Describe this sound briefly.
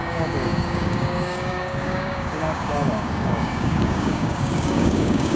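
A radio-controlled model autogyro flying overhead: its nose propeller and motor drone, the pitch wavering up and down as it flies. Gusty wind buffets the microphone underneath.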